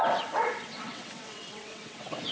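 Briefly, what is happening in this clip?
Dogs at play.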